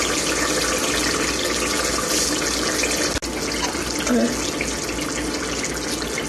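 Pot of blended pepper, tomato and onion sauce bubbling steadily on the stove, with a single light knock about three and a half seconds in.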